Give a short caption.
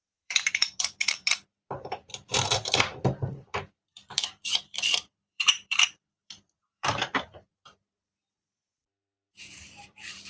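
Plastic toy fruit and vegetable halves being pulled apart and pressed back together: crackling rips of their hook-and-loop fasteners, with clicks and taps of plastic on a wooden cutting board.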